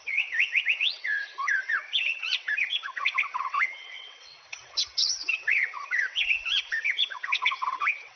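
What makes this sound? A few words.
songbird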